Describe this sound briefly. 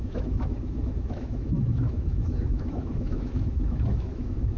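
Small kicker outboard motor running steadily at trolling speed, a low drone, with wind noise on the microphone.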